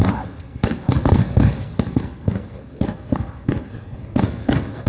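Aerial fireworks shells bursting in a finale barrage: rapid, irregular booms, about three a second, each trailing off in a short echo.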